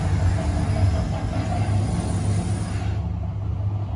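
Mirage volcano show erupting: a loud rushing hiss over a deep rumble. The hiss cuts off suddenly about three seconds in, leaving the rumble.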